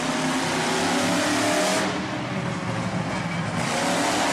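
Monster truck engine revving hard under acceleration, loud and dense. The sound changes abruptly about two seconds in.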